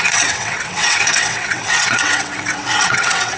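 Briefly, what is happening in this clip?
Hand-cranked 3D-printed gear-and-slider mechanism running.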